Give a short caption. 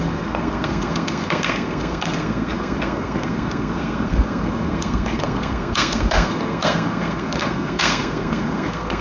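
Hard plastic toy rifle being handled.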